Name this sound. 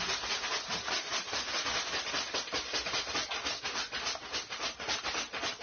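ice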